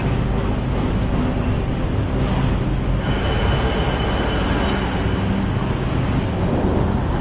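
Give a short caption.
Street traffic noise: a motor vehicle's engine running close by over a steady road rumble.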